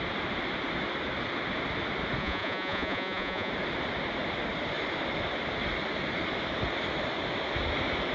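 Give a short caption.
Small forest creek rushing over cascades.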